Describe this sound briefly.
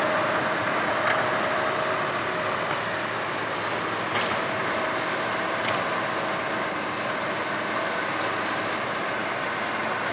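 Komatsu PC200 hydraulic excavator's diesel engine running steadily under load.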